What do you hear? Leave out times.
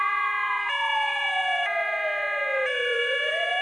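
Ambulance siren in a slow wail.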